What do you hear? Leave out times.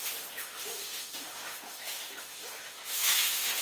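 Water poured from a plastic dipper over a person bathing, splashing down onto a tiled floor in several louder pours.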